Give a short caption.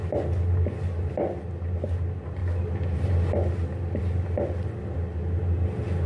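Raw potato sticks coated in flour and spices being tossed and mixed by hand in a bowl.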